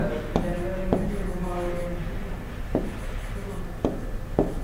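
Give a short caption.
Pen strokes and taps on an interactive smart board screen as a word is handwritten: a faint, irregular series of short taps and scratches.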